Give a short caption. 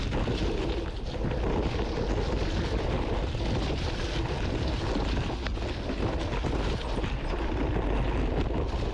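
Wind buffeting the microphone of an action camera on a mountain bike descending at speed, under the crunch and clatter of the tyres over a loose, rocky track and the bike rattling over the bumps.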